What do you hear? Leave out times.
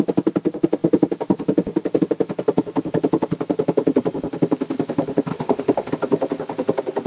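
Helicopter rotor running overhead, its blades beating in a rapid, steady pulse.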